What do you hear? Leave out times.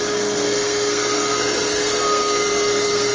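Wet/dry shop vacuum running steadily, a constant motor whine over airflow hiss.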